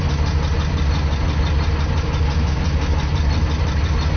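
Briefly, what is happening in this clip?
Boat engine idling steadily with a fast, even low throb.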